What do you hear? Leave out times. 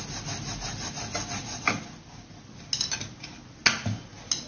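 Rolling pin rubbing back and forth over a round rolling board as thepla dough is rolled out flat, in repeated strokes with a few light knocks.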